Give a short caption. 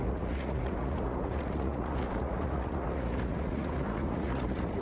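Mountain bike riding on a dirt trail: wind buffeting the handlebar camera's microphone and tyres rolling over dirt, with clicks and rattles from the bike.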